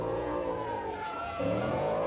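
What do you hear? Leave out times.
Car engine revving hard while the car spins donuts, its pitch rising and falling over and over as the throttle is worked, with the rear tyres spinning and smoking.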